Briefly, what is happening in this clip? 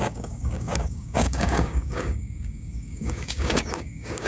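Bare hands digging into and breaking up clods of mud, with irregular crunching and scraping.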